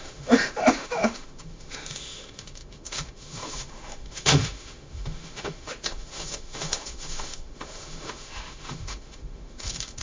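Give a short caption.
Gloved hands tearing open a sealed cardboard trading-card box: crinkling wrap, scraping and tearing cardboard, and scattered small clicks.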